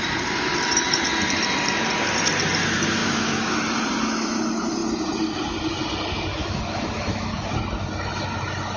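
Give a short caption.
Champion 730A motor grader's diesel engine running steadily as the machine works through snow on chained tyres.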